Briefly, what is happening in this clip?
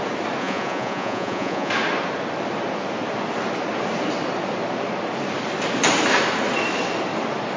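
Steady room noise hiss.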